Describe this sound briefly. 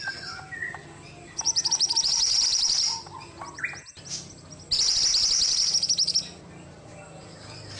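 Caged mantenan (a minivet) singing.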